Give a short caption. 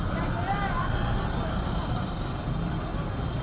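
Busy street ambience.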